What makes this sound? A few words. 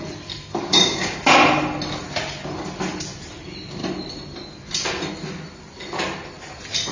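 metal fittings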